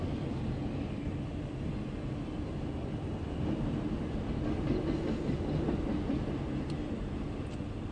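Empty autorack freight cars rolling past: a steady low rumble of steel wheels on rail, with some clatter from the rail joints.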